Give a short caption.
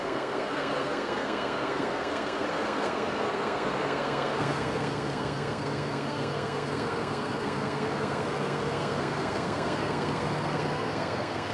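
Heavy-haul truck and multi-axle low-loader trailer rolling slowly past: diesel engine running with tyre and road noise, and a high warning beeper repeating steadily.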